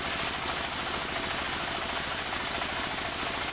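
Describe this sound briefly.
Engine-driven band sawmill running, its blade cutting rain tree (saman) wood into planks.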